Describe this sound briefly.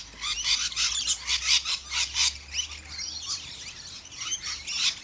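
A large flock of rainbow lorikeets feeding together, a continuous mass of high, rapid chattering calls overlapping one another.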